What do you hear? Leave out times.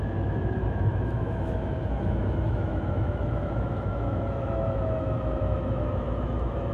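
Running noise heard inside an E233-3000 series EMU motor car (MoHa E233-3639, with a Hitachi IGBT-VVVF inverter and MT75 traction motors).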